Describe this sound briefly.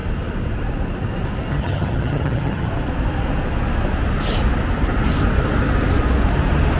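City street traffic.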